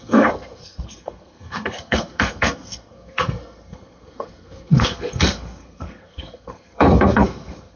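Classroom room noise: scattered knocks, bumps and handling sounds, with brief snatches of voices. The loudest burst comes about six and a half seconds in.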